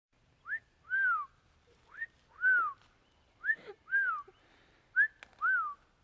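A person whistling a two-note call: a short upward slide followed by a longer note that rises and falls. The call is repeated four times, about every second and a half.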